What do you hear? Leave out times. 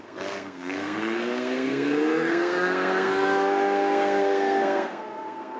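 Stock car's engine revving hard in short bursts with quick lifts off the throttle.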